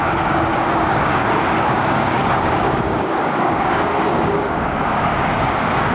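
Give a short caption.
Steady motorway traffic noise: heavy lorries and cars driving past, a continuous mix of tyre roar and diesel engines.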